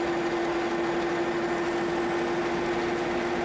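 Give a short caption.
Karosa C934 bus's Renault MIHR diesel engine and Praga manual gearbox running under way at a steady pace, heard from inside the passenger cabin.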